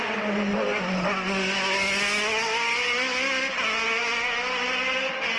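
Open-wheel single-seater racing car's engine at high revs: the pitch falls as it slows for the bend, then climbs as the car accelerates away, with a brief dip at a gear change about three and a half seconds in before it climbs again.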